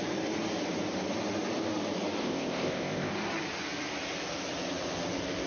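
A pack of dirt-bike engines revving hard together at a race start, the bikes pulling away from the line; the level eases slightly a little under three and a half seconds in.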